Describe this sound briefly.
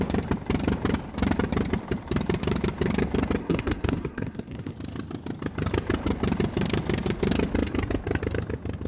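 Homemade remote-control model tractor running under its motor, a fast, steady, engine-like clatter, easing off briefly a few times.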